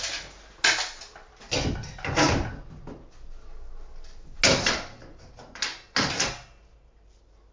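Knocks and clatter of a line laser and its mount being handled and set in place: about seven sharp knocks over the first six and a half seconds.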